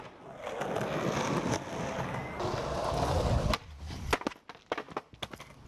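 Skateboard slamming down on concrete after a jump down a stair set, its wheels then rolling across the pavement for about three and a half seconds. It ends in a handful of sharp clacks as the board knocks and settles on the ground.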